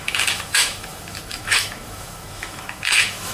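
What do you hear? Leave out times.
3D-printed plastic star knobs clicking and clacking against each other as they are handled and fitted together: a handful of light clicks and short rattles.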